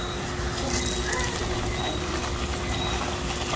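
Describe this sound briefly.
Hot oil sizzling and crackling steadily as a large disc of dough deep-fries in an aluminium pan, with a steady low hum underneath.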